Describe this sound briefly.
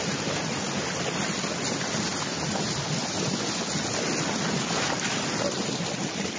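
Mountain stream rushing and splashing over rocks in a small white-water cascade, a steady rush of water heard close up.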